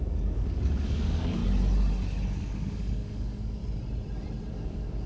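Car engine and road noise heard from inside the cabin: a steady low rumble that swells briefly with added hiss about a second or two in.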